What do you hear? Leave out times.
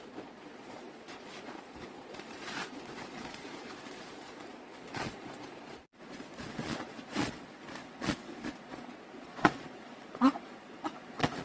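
Woven plastic feed sack rustling and crinkling as it is pulled out and handled, with scattered light scuffs and knocks at uneven intervals.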